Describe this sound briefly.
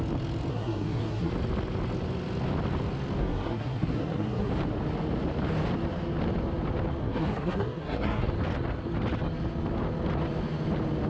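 Open dune buggy's engine running as the buggy pulls away and accelerates on pavement, its pitch rising slowly as it picks up speed.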